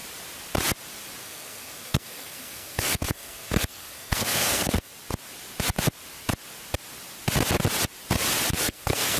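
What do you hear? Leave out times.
Harsh static hiss broken by frequent sudden loud crackling bursts.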